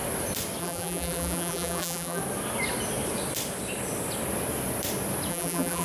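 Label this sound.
ambience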